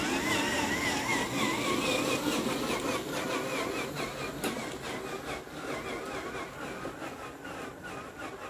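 Homemade 1/8-scale RC truck's drive motor and gears whining as it drives, the pitch wavering up and down over a rough rumble, loudest about half a second in and fading as the truck moves away.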